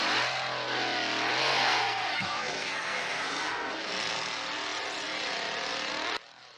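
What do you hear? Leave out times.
Gasoline chainsaw running and revving, its pitch rising and falling, in a film's soundtrack.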